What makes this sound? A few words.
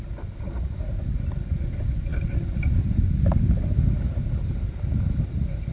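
rumble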